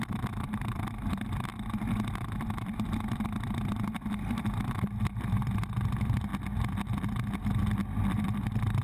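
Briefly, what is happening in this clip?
Motorcycle engine running steadily while riding, mixed with loud wind and road noise on the handlebar-mounted camera.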